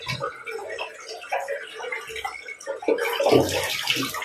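Hands splashing water onto the face at a sink during a rinse after a shave, with scattered small drips and knocks. The splashing is heavier about three seconds in.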